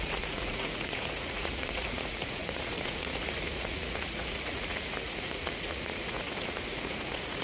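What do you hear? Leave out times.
Steady rain falling on a surface: a dense, even hiss full of tiny drop ticks.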